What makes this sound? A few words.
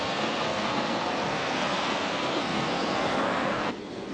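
ocean waves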